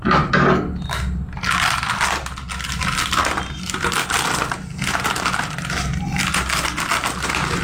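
Scissors cutting open a plastic snack packet, the wrapper crinkling steadily as it is held and snipped, with a few sharper snaps along the way.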